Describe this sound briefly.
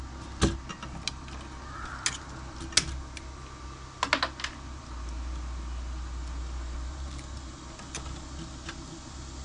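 Scattered small clicks and light rattles of wire strippers and copper wire being handled while wires are stripped and pushed into connectors at an electrical box.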